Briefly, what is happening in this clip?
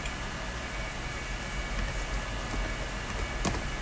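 Steady low hum and hiss of room and microphone background, with a few sparse, faint clicks of a computer mouse.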